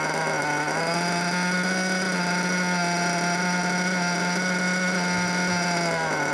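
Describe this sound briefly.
Small RC nitro engine idling.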